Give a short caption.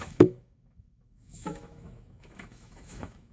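Braiding cord strands rustling and swishing as they are pulled and flipped over by hand: three short swishes, the last the loudest.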